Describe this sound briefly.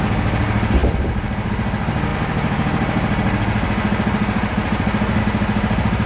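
Sawmill's gas engine idling steadily, with a couple of sharp wooden knocks as boards and a log are handled on the mill bed.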